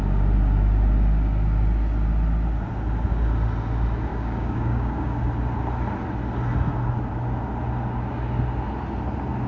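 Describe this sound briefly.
Wind buffeting the microphone.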